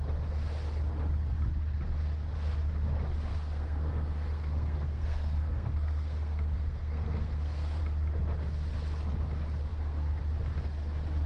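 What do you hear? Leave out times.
A 140-horsepower outboard motor running steadily with the boat under way at speed, a constant low drone under the rush of water past the hull. Wind buffets the microphone.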